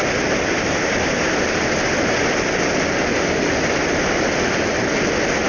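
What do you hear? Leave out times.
Water gushing out of a large spill pipe into a river, a loud, steady rush.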